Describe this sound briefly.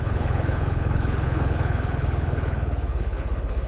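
Motorcycle engine running at a steady speed during a ride, under a heavy low rumble.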